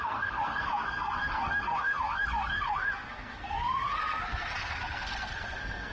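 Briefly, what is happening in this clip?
UK police car sirens in street traffic.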